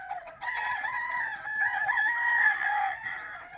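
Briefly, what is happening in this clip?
Several roosters crowing one after another, about nine crows, some overlapping.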